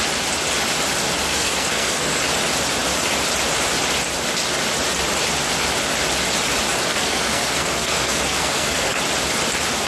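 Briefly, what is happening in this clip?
Steady rain falling, with a stream of runoff pouring off a roof edge and splashing on the ground below.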